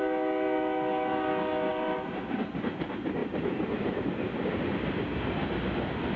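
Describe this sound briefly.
Air horn of a CN GE diesel-electric freight locomotive sounding the grade-crossing signal.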